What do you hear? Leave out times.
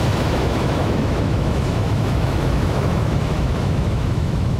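Strong wind on the microphone over breaking ocean surf: a steady, low rushing noise.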